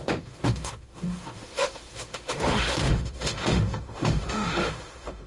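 Irregular knocks and bumps of a large plastic ceiling panel being pushed by hand up against the metal roof of a van, the loudest about three and a half seconds in.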